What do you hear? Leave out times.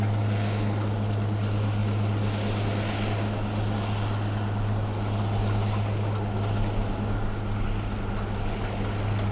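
A DHC-3 Turbo Otter floatplane's turboprop engine and propeller running on the water.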